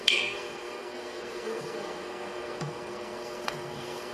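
Metal clanking as the motor and bracket are handled inside a pottery wheel's steel case: one sharp, ringing clank about a third of a second in, then a couple of lighter knocks later on, over a steady background hum.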